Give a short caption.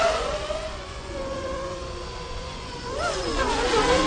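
Racing quadcopter with 2205 2000 kV brushless motors and 5-inch three-blade props in flight, its buzzing whine sliding up and down in pitch as the throttle changes.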